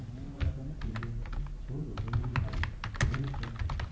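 Typing on a computer keyboard: a quick, uneven run of keystrokes starting about half a second in.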